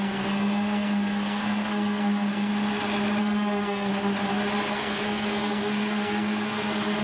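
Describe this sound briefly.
An engine running steadily under load, its pitch stepping up a little and back down several times, with noisy hiss rising and falling alongside.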